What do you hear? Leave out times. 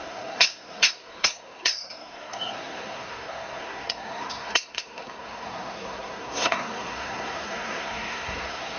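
Hand hammer striking hot steel on an anvil during forging.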